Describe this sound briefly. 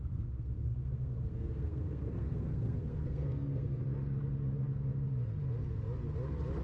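Snowmobile engine running at low speed under light throttle.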